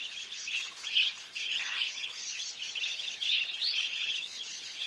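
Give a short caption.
Dense chorus of wild birds: many short, high chirps and calls overlapping, with occasional quick upward-sweeping notes, going on without a break.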